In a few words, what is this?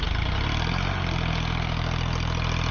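tractor engine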